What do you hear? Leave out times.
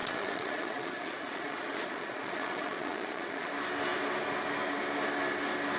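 Laundry soap mixer machine running.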